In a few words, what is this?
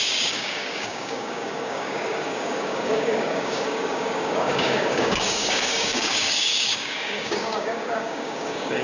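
laminator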